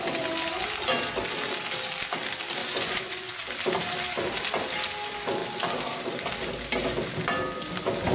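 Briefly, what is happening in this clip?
Sliced shallots and garlic sizzling in hot oil in a metal wok, with a spatula clicking and scraping against the pan as they are stirred, over a faint steady hum. The shallots are being sautéed until wilted.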